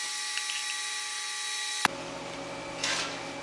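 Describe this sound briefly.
A few sharp clicks and knocks as a locking C-clamp and a thin stainless bracket are handled on a metal welding table.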